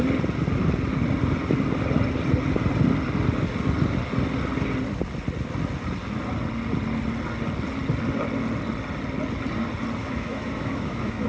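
Boat motor running steadily, its hum stepping slightly lower in pitch a little past halfway, with wind buffeting the microphone.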